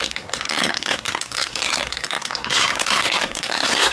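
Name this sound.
plastic wrapper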